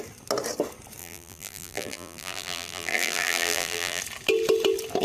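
Fried dried red chillies and roasted coriander and cumin seeds tipped from a steel plate into a steel kadai of fried curry leaves: a dry rustling patter as the spices slide in, between clicks and scrapes of a perforated steel spatula. Near the end the plate and pan clink with a short metallic ring.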